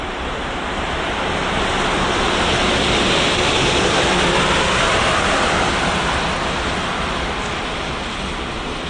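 EH200 electric freight locomotive hauling a train of tank wagons rolling past: a steady rumble of wheels on rail that swells to its loudest about four to five seconds in as the locomotive goes by, then eases slightly as the tank wagons follow.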